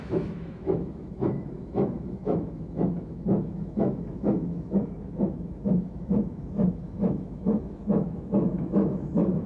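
Steam locomotive releasing a loud hiss of steam that dies away about half a second in, then exhaust beats at about two a second, quickening slightly as it gets the train moving.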